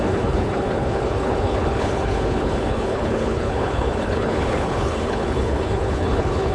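Distant electric brushless RC plane, its motor and propeller giving a steady drone in flight, over a constant low rumble of wind on the microphone.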